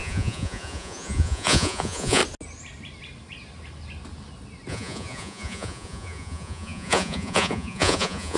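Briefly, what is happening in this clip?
Fixed-blade karambit knife (5.11 Talon) chopping and slashing in test cuts at a plastic water bottle on a wooden tree stump: about a dozen sharp, separate strikes, spread out.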